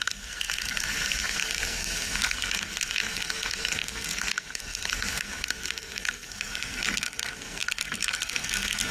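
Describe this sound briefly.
Heavy rain striking a GoPro Hero3's waterproof housing on a moving motorcycle: a dense crackle of drop impacts over a steady hiss of wind and wet-road spray.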